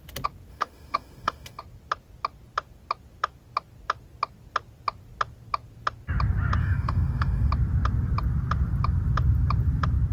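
Car hazard lights switched on with a click of the dashboard button, then the hazard flasher ticking evenly, about three ticks a second. About six seconds in, a louder low steady rumble joins under the ticking, and both cut off suddenly near the end.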